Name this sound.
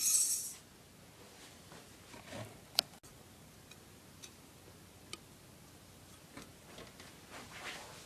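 ninja star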